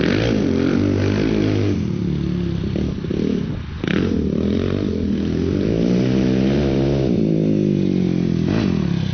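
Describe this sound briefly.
Off-road vehicle engine running with the throttle worked on and off, its pitch climbing and falling again and again.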